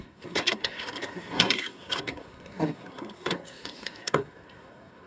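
A fuel line fitting being twisted and tugged out of its grommet in the top of a diesel tank: irregular clicks, knocks and rubbing, several a second.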